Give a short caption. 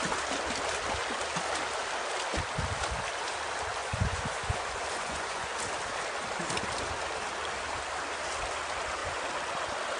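Shallow creek rippling over a rocky bed, a steady rush of running water.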